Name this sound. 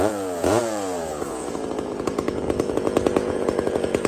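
chainsaw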